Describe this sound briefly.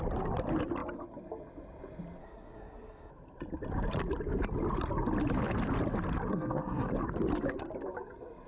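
Scuba diver breathing through a regulator underwater.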